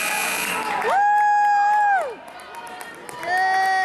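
A buzzer sounds for the first second, then spectators yell: one long, high-pitched shout lasting about a second, and a second shout starting near the end.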